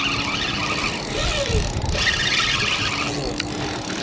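Fishing reel whirring in two bursts of about a second each while a hooked salmon is fought on the line.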